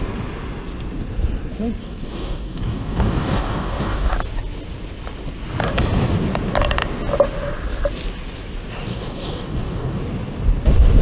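Scrapes, crunches and clicks of a beach angler's footsteps on shingle and his handling of a long surf rod as he lifts it from its tripod and starts winding in the fishing reel.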